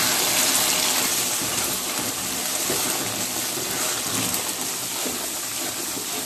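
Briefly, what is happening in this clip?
Hot sugar syrup and ghee sizzling and bubbling in a pot as soaked semolina is stirred into it with a wooden spoon. A steady hiss that slowly eases, with a few light taps.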